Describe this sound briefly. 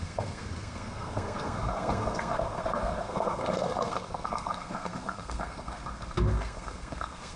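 Thick, sugary green tomato jam boiling in an enamel pot, bubbling and popping continuously.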